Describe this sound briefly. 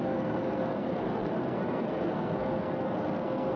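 Airliner cabin noise in flight: a loud, steady rush of engine and air noise with a constant hum running through it.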